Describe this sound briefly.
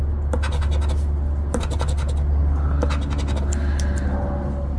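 The edge of a casino chip scratching the coating off a scratch-off lottery ticket, in short scraping strokes with small clicks, over a steady low hum.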